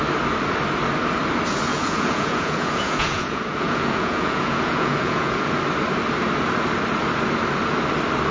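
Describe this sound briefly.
Steady running noise heard inside a moving Trolza-5265.00 Megapolis trolleybus, an even rumble with no breaks.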